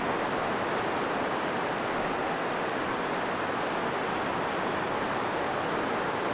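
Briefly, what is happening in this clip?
Ocean surf breaking on a sandy beach.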